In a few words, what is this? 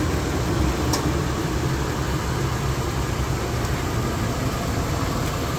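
car engine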